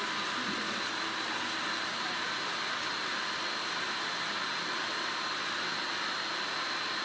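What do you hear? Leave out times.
Food processor motor running at full speed, grinding almonds: a loud steady whirr with a high whine held at one pitch.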